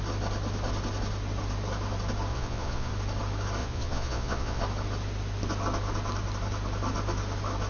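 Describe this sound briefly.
Coloured pencil scratching on paper as shading strokes are laid down, over a steady low hum.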